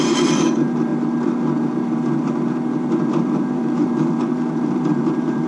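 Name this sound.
drill press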